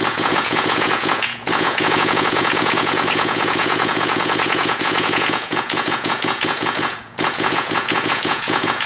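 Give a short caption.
Planet Eclipse Ego 11 paintball marker fitted with a D.A.R.T. bolt firing long, rapid strings of shots, a dense rattle of pops broken by a few brief pauses.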